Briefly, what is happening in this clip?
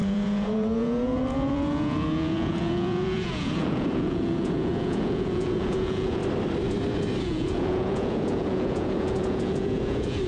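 2007 Yamaha R6's inline-four engine through its stock exhaust with link pipe, heard on board while riding.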